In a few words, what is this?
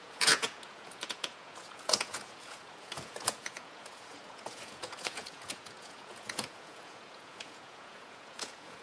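wooden poles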